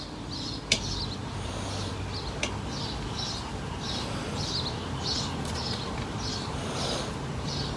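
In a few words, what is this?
parrot beak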